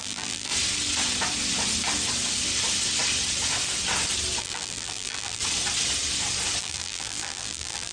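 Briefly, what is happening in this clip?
Ground sausage sizzling steadily as it browns in a frying pan, with frequent short scrapes and taps of a spatula stirring and breaking it up.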